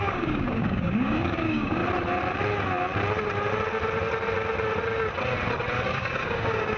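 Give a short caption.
Kart cross 600's 600 cc motorcycle engine at racing revs, heard from the cockpit, its pitch rising and falling continuously as it is driven hard.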